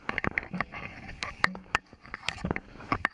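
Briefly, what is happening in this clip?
Dragon boat crew paddling at race pace: paddles clacking and splashing through the water.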